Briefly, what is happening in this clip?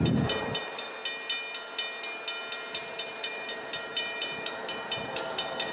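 Grade-crossing warning bell ringing in a steady run of quick strikes while the crossing gates come down, over a steady hum.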